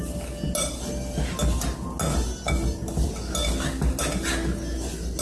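A utensil stirring salmon croquette mixture in a glass mixing bowl, clinking and scraping against the glass with irregular sharp knocks about once a second.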